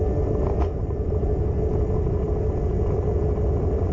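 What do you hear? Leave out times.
Steady rolling and wind rumble of a ride along a paved bike path, with a few sharp clicks and rattles.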